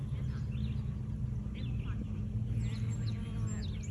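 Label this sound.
birds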